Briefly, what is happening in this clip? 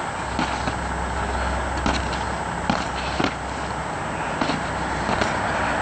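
Boxing gloves landing in sparring.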